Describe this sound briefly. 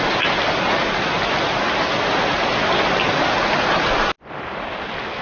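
Heavy rain pouring down in a steady hiss.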